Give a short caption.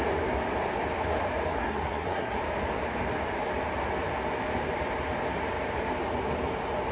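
Steady running noise inside a Yokohama Municipal Subway 3000A-series car with Mitsubishi GTO-VVVF traction: a continuous rumble of wheels and running gear as the train travels through the subway tunnel.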